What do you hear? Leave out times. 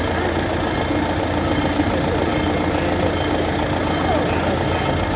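Railway level-crossing bell ringing in steady, evenly spaced strokes while the crossing barriers lower.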